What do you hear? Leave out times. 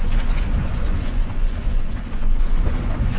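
Mountain bike riding over rough dirt trail: steady wind rumble on the camera microphone with frequent short rattles and knocks from the bike over bumps.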